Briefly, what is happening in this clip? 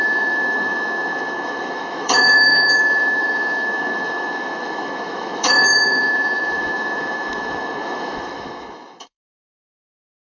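Bell on a large Buddhist prayer wheel, struck by the wheel's striker arm as it turns.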